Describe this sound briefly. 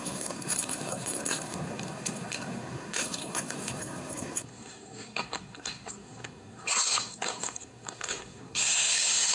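Cordless drill with a homemade sandpaper drum attachment. It starts with faint handling clicks.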